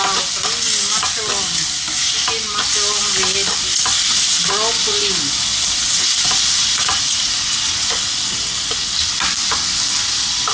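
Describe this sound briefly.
Sliced mushrooms and onions sizzling in a stainless steel pan.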